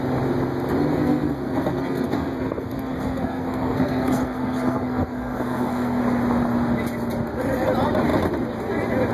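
Inside a moving Crown Supercoach Series II bus: a steady engine hum under road and wind noise. The hum drops away about three-quarters of the way through.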